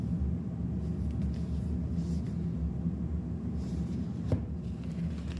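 A steady low rumble under the light rustle and scrape of packaging being handled, a cardboard product box and a mailer bag, with one sharp click about four and a half seconds in.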